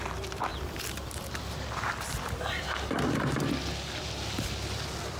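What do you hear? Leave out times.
Footsteps on dry dirt ground, with scattered light knocks and clicks.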